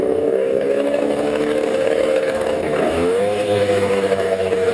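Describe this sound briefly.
Piped Polaris Ultra 680 triple-cylinder two-stroke snowmobile engine in a Scrambler quad, running at steady high revs.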